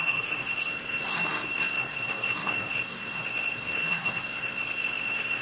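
Insects droning steadily in several high, unchanging tones.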